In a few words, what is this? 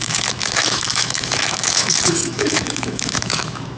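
foil wrapper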